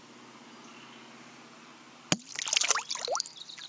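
A SeaTag Mod satellite tag's release mechanism fires with a sharp pop about two seconds in. Splashing follows as the tag jumps clear of the water in a bucket and falls back in.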